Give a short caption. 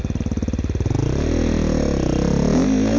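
Dirt bike engine running loud under load, its pitch rising and falling again and again as the throttle is worked.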